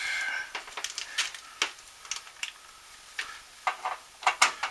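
Irregular light clicks, taps and rustles of hands handling the plastic clock case and its power cord on the workbench while the clock is being plugged in.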